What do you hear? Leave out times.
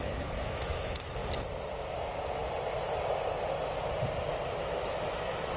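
Jet airliner engines heard from the airfield perimeter: a steady rushing noise with no rise or fall, and an uneven low rumble underneath.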